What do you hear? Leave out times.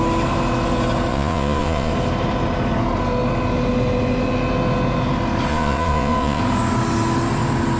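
ASV compact track loader running steadily under load while grading dirt: a diesel rumble with a steady hydraulic whine, and a few faint knocks of the machine working.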